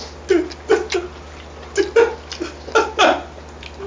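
A man crying, a string of short, broken sobs.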